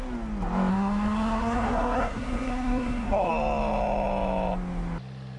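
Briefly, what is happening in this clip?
Ferrari F430's 4.3-litre V8 through an aftermarket Fi Exhaust, accelerating hard. The pitch climbs and drops back several times. It is heard first from inside the car.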